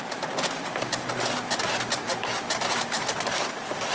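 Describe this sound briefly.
Wooden strip scraped across the rim of a wooden casting flask, striking off excess moulding sand.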